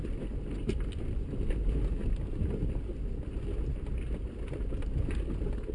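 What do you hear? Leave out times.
Cabin noise of a 4x4 crawling over a rocky trail: a low, steady engine and drivetrain rumble with many small knocks and rattles as the tyres roll over loose rock.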